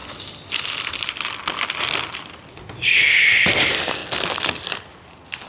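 Rustling and crinkling of a large dragon kite's thin, glossy sail and ribbon tail as it is unfolded and handled, with a louder, longer rustle about halfway through.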